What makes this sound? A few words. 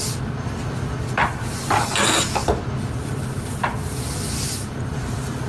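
oven brush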